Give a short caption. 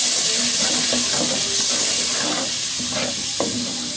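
Onion-tomato masala sizzling as it fries in oil in an aluminium pot.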